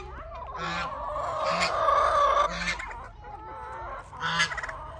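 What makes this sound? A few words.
goose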